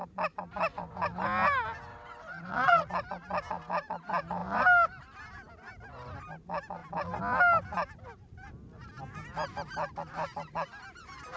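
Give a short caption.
Canada goose calling: rapid runs of honks and clucks, loud and close.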